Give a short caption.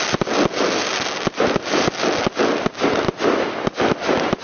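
Aerial fireworks bursting in rapid succession.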